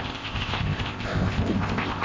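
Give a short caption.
Wind buffeting the camera's microphone while it moves along a gravel path: a loud, uneven low rumble that surges and eases.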